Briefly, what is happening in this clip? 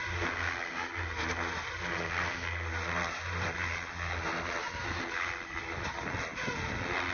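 Goblin 700 electric RC helicopter in flight: its three-bladed main rotor, spinning at about 2000 rpm, makes a loud steady chop over the electric motor's whine.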